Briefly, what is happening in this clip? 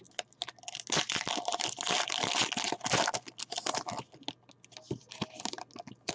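The wrapper of a 2017 Certified Cuts trading-card pack being torn open and crinkled in the hands.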